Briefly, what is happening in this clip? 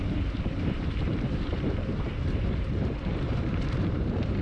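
Wind buffeting the microphone and bicycle tyres rolling over a dirt and gravel forest track, a steady low rumble with small rattles and ticks now and then.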